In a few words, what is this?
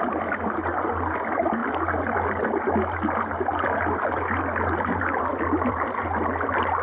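waterfall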